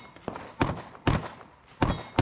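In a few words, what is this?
gunshots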